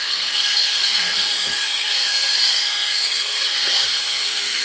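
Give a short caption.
Cordless drill spinning a 500-grit sanding disc dry against a plastic headlight lens, taking off the yellowed surface haze. It runs steadily.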